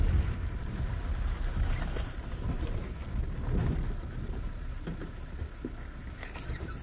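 Safari vehicle's engine running as it moves slowly forward along the forest track, a low rumble that gradually gets quieter.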